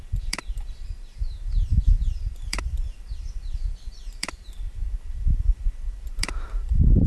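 Five sharp computer-mouse clicks, one every one to two seconds, over a low room rumble. Faint bird chirps sound in the background during the first half.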